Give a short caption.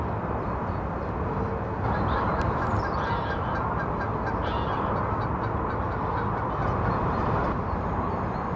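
Eurasian coots calling, short sharp honking notes at irregular intervals over a steady hiss.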